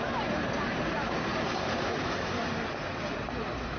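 Noisy street ambience with indistinct voices and traffic-like rumble, with a brief louder burst of noise about 1.5 s in.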